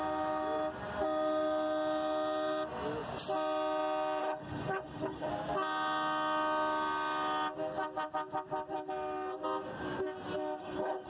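Semi-truck air horns blasting: several long multi-tone blasts, then a run of short, quick toots over the last few seconds.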